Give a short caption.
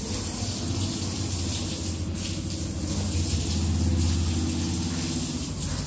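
Water running from a tap and splashing, a steady hiss.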